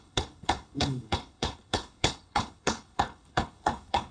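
Repeated knocking of a wooden bar tapping down on the end of a painted telescopic fishing-rod section, about three even strikes a second, to drive a line guide ring onto it. The ring is smaller than the painted rod, a tight fit that scrapes off the paint.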